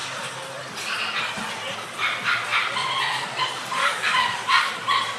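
Dogs barking repeatedly in short barks, several to a second at times, in a large hall.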